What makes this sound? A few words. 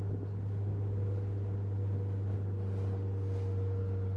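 motorboat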